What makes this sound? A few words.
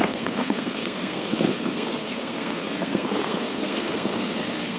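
green pigeon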